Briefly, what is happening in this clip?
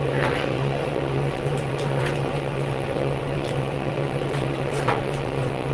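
Steady low mechanical hum, with scattered sharp clicks and crinkles from a pregnancy-test box and its wrapper being handled and opened.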